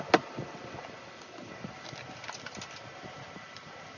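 Handling of a cardboard iPad box: one sharp tap about a third of a second in, then faint, scattered ticks and light taps of fingers and nails on the box.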